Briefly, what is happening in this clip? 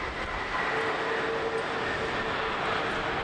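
Boeing 787-8 airliner on its landing roll, its Rolls-Royce Trent 1000 turbofan engines making a loud, steady jet rush with faint whining tones over it.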